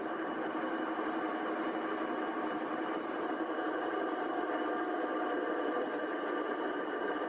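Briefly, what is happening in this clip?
Karosa B931E city bus running at a steady pace, its engine and drivetrain giving a steady whine made of several held tones over a constant rumble.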